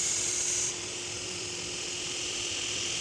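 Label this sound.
belt grinder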